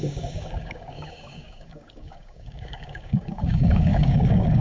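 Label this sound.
scuba bubbles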